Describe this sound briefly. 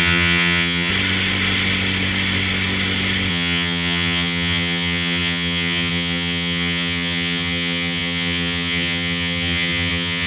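Tenya CUT-60C plasma cutter cutting 10 mm steel plate on its built-in air compressor.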